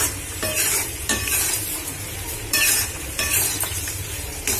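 A spoon stirring boiled raw-mango pieces in bubbling jaggery syrup in a metal kadai, scraping against the pan about six times. The syrup sizzles steadily underneath as the water from the mango cooks off.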